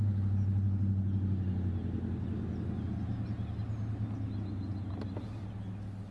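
A motor running with a steady low hum that slowly fades.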